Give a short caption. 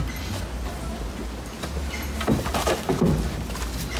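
Wooden boards being handled and fitted against a wooden platform.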